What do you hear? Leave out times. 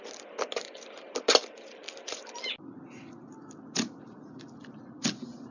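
Butter slime made with polymer clay being squeezed, poked and stretched by hand, giving a rapid, irregular run of sharp clicks and sticky pops as air pockets in the slime burst. A faint steady hiss sits under it.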